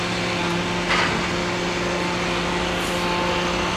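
An engine or motor running steadily at a constant pitch, an even hum with no revving.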